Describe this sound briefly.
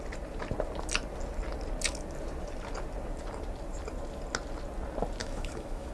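Close-miked eating of sauce-coated black bean instant noodles: noodles sucked in from a fork and chewed, with scattered short wet mouth clicks.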